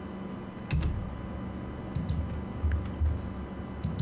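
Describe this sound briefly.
Scattered clicks and taps from a computer keyboard and mouse, a handful of separate strokes spaced irregularly.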